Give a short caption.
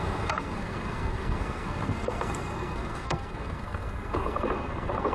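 A Citi Bike rolling over city pavement: a steady rumble and rattle from the bike and road, with a few sharp knocks from bumps.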